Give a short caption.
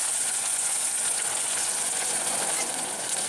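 Kangkong and sardines frying in a pan.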